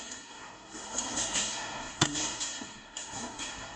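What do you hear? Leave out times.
Airsoft gun firing a rapid burst of about nine sharp shots.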